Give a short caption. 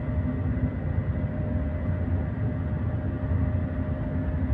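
Tugboat engine running with a steady, unbroken drone and a thin steady whine over it.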